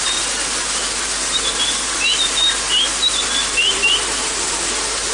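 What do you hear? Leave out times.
A bird calling over and over in short groups of high, thin notes that each drop in pitch, over a steady background hiss.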